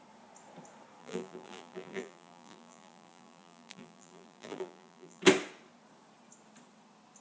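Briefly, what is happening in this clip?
Plastic toy kitchen being handled by a small child: irregular knocks and clatters of hard plastic parts.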